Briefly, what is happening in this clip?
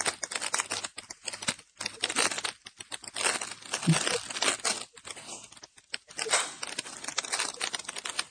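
A foil trading-card pack wrapper being torn open and crinkled by hand: faint, irregular crackling and rustling.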